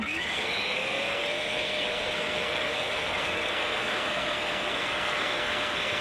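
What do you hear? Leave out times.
HSD Viper 75mm electric ducted fan, heard from on board the model jet.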